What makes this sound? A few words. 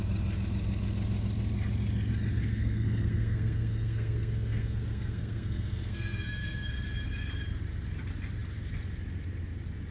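freight train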